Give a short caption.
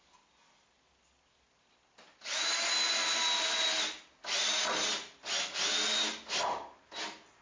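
Cordless drill with a crosshead bit driving wood screws into timber.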